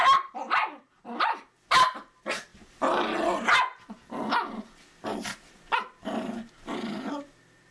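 Small dogs barking and growling in play: about a dozen short, loud barks in quick succession, one of them drawn out longer a little past two and a half seconds in.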